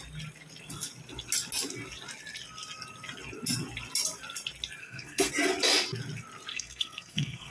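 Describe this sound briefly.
Pork stew simmering in a metal pan, the sauce bubbling and popping in fine ticks.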